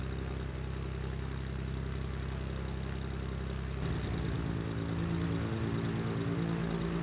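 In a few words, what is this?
aircraft engine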